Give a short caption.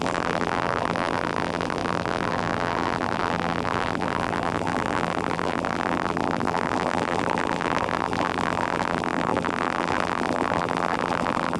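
Road traffic on a wide city street: vehicles drive past one after another, each swelling and fading.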